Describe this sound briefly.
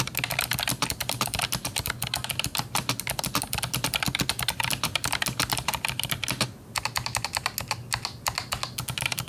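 Fast typing on an ROG Claymore II keyboard with ROG RX Blue optical clicky switches: a dense stream of sharp key clicks.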